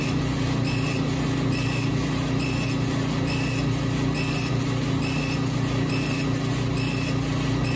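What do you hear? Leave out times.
Epilog Fusion M2 40 laser cutter engraving wood.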